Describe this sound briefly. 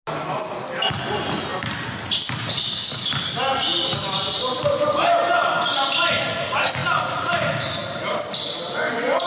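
Basketball game on a hardwood gym floor: a basketball bouncing and dribbling, sneakers squeaking and players calling out, all echoing in a large hall.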